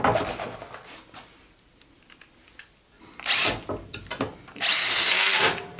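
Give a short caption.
Cordless drill/driver driving screws into a plywood box: the motor runs in short trigger bursts.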